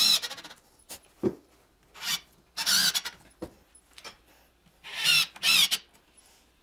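Screws being driven through a solid wood half newel post into the wall framing, in several short bursts, with a couple of sharp knocks between them.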